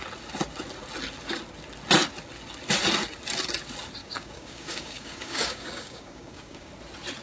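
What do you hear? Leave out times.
Paper wrapping around a bundle of clothes being torn and rustled open by hand: short, irregular crinkles and rips.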